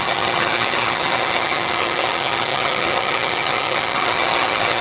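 Heat gun running on its low setting, a steady blowing hiss with a constant motor hum, held under a circuit board to bring the solder up toward melting.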